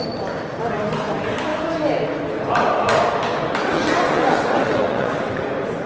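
Table tennis rally: the ball clicking off the paddles and the table in a quick series of sharp hits, with voices chattering in the background.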